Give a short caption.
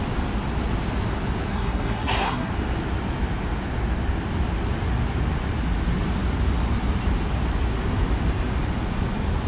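Steady city road traffic below, a continuous hum of passing vehicles.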